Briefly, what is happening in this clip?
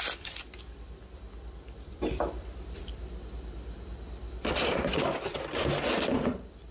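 Hands handling a cordless spin scrubber's attachment pads and plastic packaging: crinkling, rustling and scraping in several short, irregular bursts, over a low steady hum.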